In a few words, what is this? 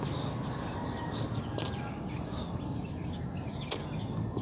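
rooster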